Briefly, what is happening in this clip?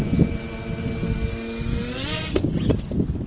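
Twin electric propeller motors of a tailsitter flying wing whine steadily.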